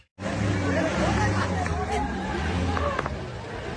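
Several people talking over one another, with a vehicle engine idling underneath until about three seconds in.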